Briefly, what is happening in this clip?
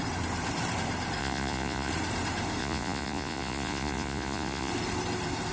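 HIND combine harvester running steadily as it cuts standing wheat, its engine and harvesting machinery making a continuous mechanical drone.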